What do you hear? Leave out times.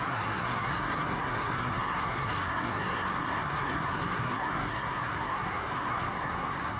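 Steady riding noise on a paved road: tyres rolling and wind rumbling on the microphone, with an even hum and no breaks.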